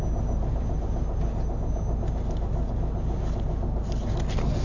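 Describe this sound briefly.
Nishitetsu city bus running, heard from inside the cabin: a steady low diesel engine rumble with road noise.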